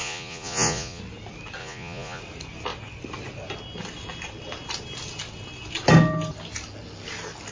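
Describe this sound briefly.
Tableware clinking during a meal: scattered knocks and clicks of a stainless-steel ladle and bowls, with quiet eating sounds between.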